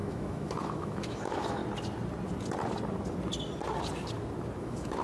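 Tennis serve and rally on a hard court: sharp pops of the ball off the rackets and the court, about one a second, over a faint steady background hum.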